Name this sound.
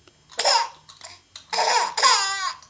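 baby laughter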